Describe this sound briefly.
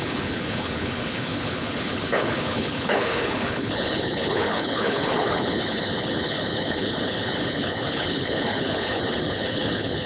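Gas torch hissing steadily as it heats a starter ring gear.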